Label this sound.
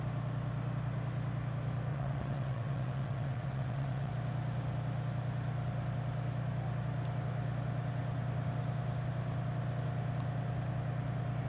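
crane engine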